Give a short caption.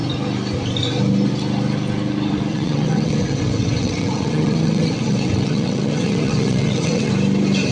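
Walk-behind rotary lawn mower engine running steadily while cutting grass, growing louder as the mower is pushed closer.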